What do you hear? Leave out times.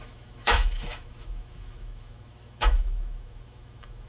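Handling knocks on a metal sheet: a few light clicks.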